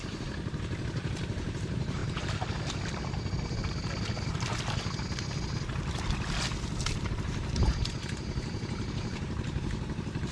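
Small boat engine running steadily with a fast, even low pulsing. A faint high whine comes and goes over it, and there is one louder thump about seven and a half seconds in.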